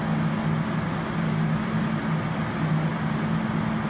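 A steady low mechanical hum with an even hiss underneath.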